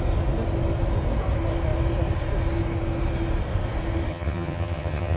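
Boeing 787-9 Dreamliner's twin jet engines at taxi idle as the airliner taxis: a steady low rumble with a faint steady hum over it.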